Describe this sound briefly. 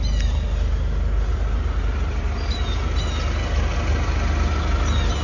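Steady low outdoor rumble with faint, short, high bird chirps scattered through it.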